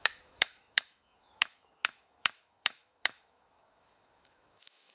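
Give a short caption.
Hatchet knocking on green wooden poles while a pole bench is put together.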